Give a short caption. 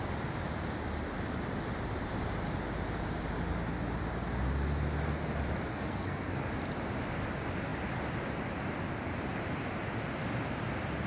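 Pacific surf breaking and washing in as a steady rush, with wind on the microphone.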